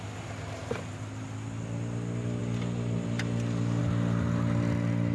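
A motor vehicle's engine humming at a steady pitch, growing steadily louder as it approaches along the road, then cut off suddenly near the end.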